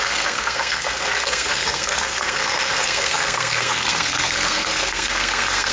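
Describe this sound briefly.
Croaker fish pieces deep-frying in hot oil.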